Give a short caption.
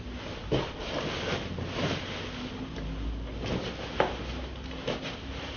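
Denim jacket rustling as it is put on and handled, with a few small sharp clicks, over a low steady room hum.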